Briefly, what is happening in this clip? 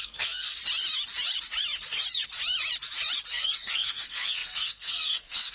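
Bird-luring call (suara pikat) played loudly: a dense, unbroken stream of rapid high-pitched chirps and squeaks, used to draw wild birds to a trap perch.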